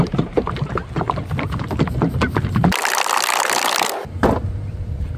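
Clicks and knocks of a metal paint can being handled, with a short burst of hiss about two and a half seconds in and one sharp click just after it.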